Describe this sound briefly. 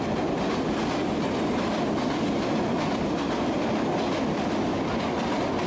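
Vietnam Railways train cars rolling past: a steady, loud noise of steel wheels on the rails, with faint repeated clicks over the rail joints.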